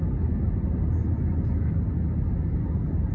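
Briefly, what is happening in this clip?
Airbus A320's IAE V2527-A5 turbofan engines running at reduced (flex) takeoff thrust in the initial climb, heard inside the cabin over the wing: a loud, steady, deep roar.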